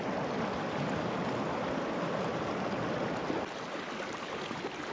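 River rapids rushing and splashing over rocks, heard right at the water's surface with the current washing around the microphone.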